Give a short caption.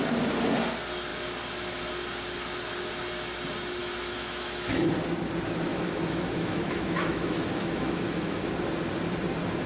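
Table saw running while a test shoulder cut is made on a wooden stool stretcher with a crosscut sled.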